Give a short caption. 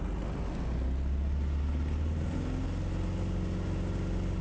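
Fournier RF-5 motor glider's engine running at low power, heard from inside the cockpit with wind and wheel noise as the aircraft rolls along the runway after landing.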